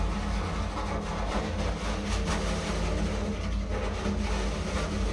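Ship's machinery droning steadily in a steel bilge space, with a hissing, rushing noise over it.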